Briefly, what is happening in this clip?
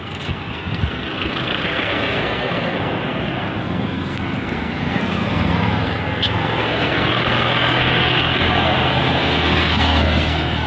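Highway traffic.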